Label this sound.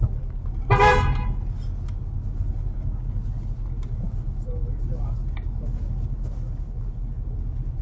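car horn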